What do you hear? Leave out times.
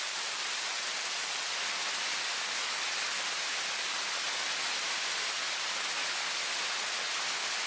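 Orenda 10 turbojet running.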